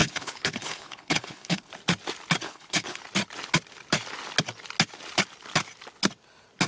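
Metal digging blade striking and scraping into the hard, dry earth of a termite mound, about two to three sharp chops a second, with loose soil crumbling and pattering down between strokes and a short pause near the end.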